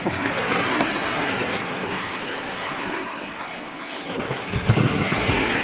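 Sea waves washing against the shore, swelling about a second in and again near the end, with wind buffeting the microphone.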